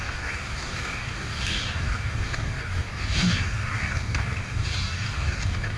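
Kayak paddle strokes splashing into the water about every second and a half over the steady rush of a river rapid, with a low wind rumble on the microphone.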